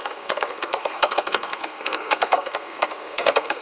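Computer keyboard typing: uneven runs of quick key clicks, with a short pause a little before the end.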